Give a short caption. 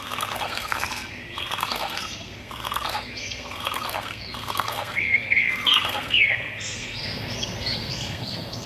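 Small birds chirping and calling.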